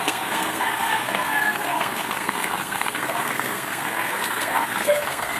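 Coconut milk boiling in a wok, a steady crackle of bubbles popping.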